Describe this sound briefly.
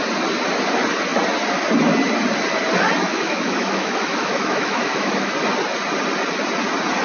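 Veneer glue spreader and surrounding plywood-plant machinery running.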